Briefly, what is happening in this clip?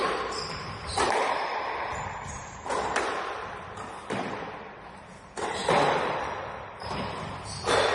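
Squash rally.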